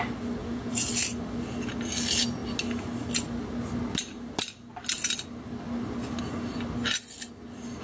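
Ratchet handle from a Japanese hex drive socket set being worked in short bursts of scratchy metallic clicking, several times over: the sound of a broken ratcheting tooth mechanism.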